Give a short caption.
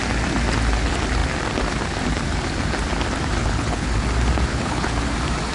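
Steady rain falling and pattering on wet paving stones, an even hiss with a low rumble underneath.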